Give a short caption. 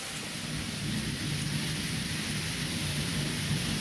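Torrential rain and storm wind of a Mediterranean gota fría (cold-drop) storm, a loud steady rush with a deep rumble underneath.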